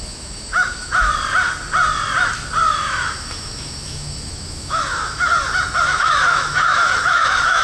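Crows cawing faintly: four harsh caws spaced about half a second apart, then after a short pause a faster, continuous run of caws from about halfway through.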